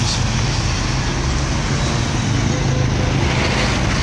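Road traffic on a city street: a motorcycle and cars driving past over a steady low engine rumble, with a vehicle passing close near the end.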